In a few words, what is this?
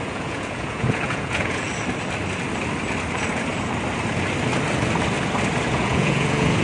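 trishaw ride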